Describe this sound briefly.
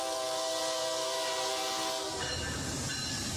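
Amtrak P42DC diesel locomotive's multi-chime air horn sounding a short blast.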